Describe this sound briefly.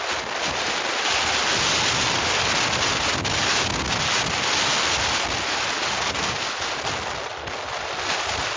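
Loud, steady wind buffeting the microphone of a camera moving along a road, a rushing noise with no pitched engine tone heard through it.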